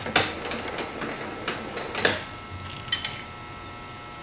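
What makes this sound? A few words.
dial indicator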